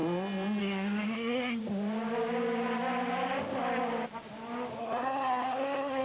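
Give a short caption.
Renault Clio Maxi Kit Car's 2.0-litre four-cylinder rally engine driven hard, the revs climbing and dropping again and again with gear changes and lifts off the throttle.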